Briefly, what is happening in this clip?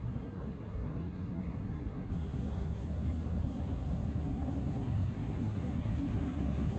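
Engine of a large truck or bus running close by, a steady low noise.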